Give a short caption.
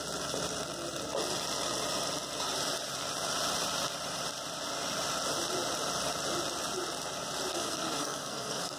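Masala frying in an aluminium cooking pot: a steady, dense sizzle and crackle.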